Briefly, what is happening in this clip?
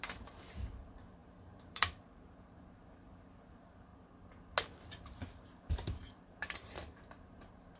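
Irregular sharp clicks and light taps as a tape measure is handled and set against a graphics card's shroud.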